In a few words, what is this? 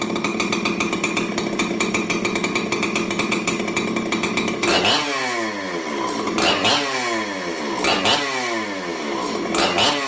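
chainsaw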